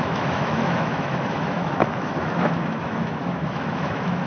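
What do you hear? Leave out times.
Heavy rain and wet-road tyre noise heard from inside a moving car's cabin: a steady rushing hiss.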